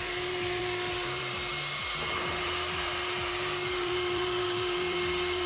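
Wet/dry shop vacuum running at full speed with a steady whine, powered through a 3000-watt inverter from a truck's battery bank.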